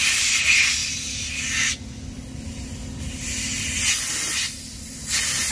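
A loud rushing hiss of air that cuts out abruptly twice, once for about a second and once for about half a second. A short rising squeak comes near the end.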